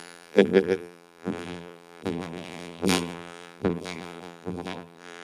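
Footsteps at an even walking pace, seven or eight footfalls, each a sudden knock that fades quickly.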